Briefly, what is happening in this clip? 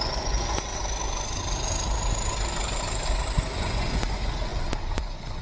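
Class 20 diesel locomotive pulling away under power.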